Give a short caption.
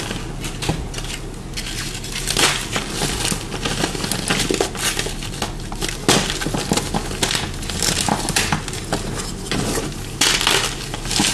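Dyed chalk boulders crunching close to the microphone, in many irregular sharp crunches with a few louder ones; the dyeing and pasting have made this chalk crunchy.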